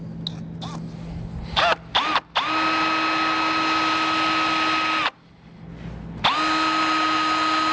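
Cordless drill with a half-inch bit boring a hole through a vehicle's bumper support. After a couple of short trigger blips, the motor spins up quickly and runs at a steady whine for about three seconds. It pauses briefly, then spins up again and runs steadily.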